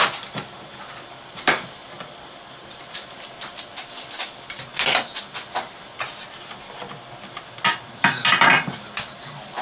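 Small hand tools clicking and clinking against a laptop motherboard and workbench as a soldering job on its power jack is finished: scattered sharp clicks, a loud one at the very start and a quick loud cluster near the end.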